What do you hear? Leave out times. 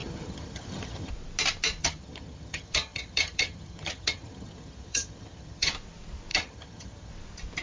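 Scattered light clicks and clinks of a watercolour brush tapping against hard painting gear as colours are picked up and swatched.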